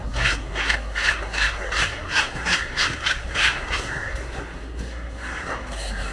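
A blade scraping a hard, wet surface in quick rasping strokes, about three a second, for three to four seconds before stopping.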